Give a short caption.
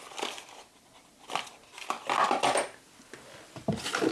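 Small cardboard boxes and plastic parts bags being handled and set down on a workbench cutting mat: a few short bursts of rustling and crinkling.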